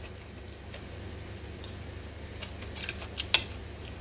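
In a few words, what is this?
cutlery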